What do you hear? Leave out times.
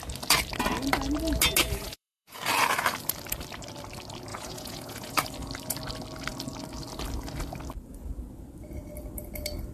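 Kitchen handling sounds of pots and utensils.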